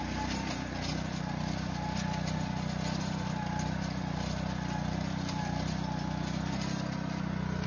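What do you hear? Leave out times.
Billy Goat self-propelled core aerator's small engine running steadily under load as the machine is walked across a lawn.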